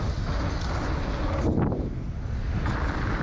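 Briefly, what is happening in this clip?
Mountain bike tyres rolling fast over a rough dirt trail, with wind buffeting a helmet- or bike-mounted action camera and rattling from the bike. There is a dense rumble and hiss throughout, broken by four brief lulls.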